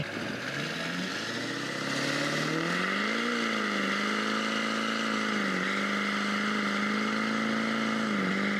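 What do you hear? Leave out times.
Diesel pickup trucks doing burnouts, in several short clips: each engine is held at high revs while the rear tyres spin and squeal in a steady hiss.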